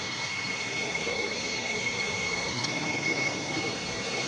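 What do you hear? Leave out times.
Plastic injection molding machine running during a test of a 12-cavity spoon mold: a steady machine noise with a constant high whine.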